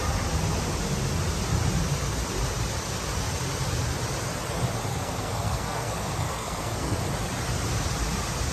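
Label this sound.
water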